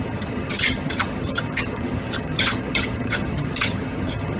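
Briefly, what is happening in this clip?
Tarot cards being shuffled by hand before a card is drawn.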